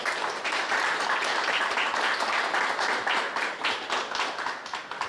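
A small audience applauding, many quick irregular claps that die away near the end.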